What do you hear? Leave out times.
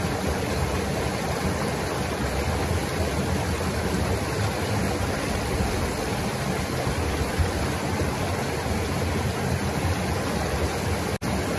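River water flowing and rushing steadily.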